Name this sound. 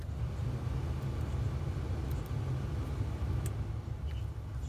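car blower fan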